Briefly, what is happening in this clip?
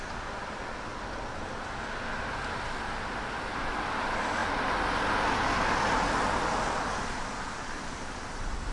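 Road traffic on a city street.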